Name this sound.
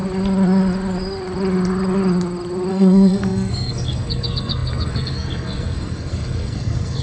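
insect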